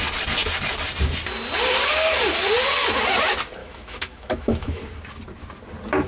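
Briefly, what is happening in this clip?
Wet-and-dry abrasive paper rubbed by hand along a steel bill hook blade, an even scratchy rubbing.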